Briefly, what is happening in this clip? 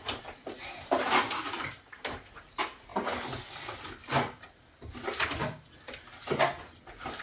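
A trowel spreading wet white plaster over a mud wall: a series of rasping, scraping strokes.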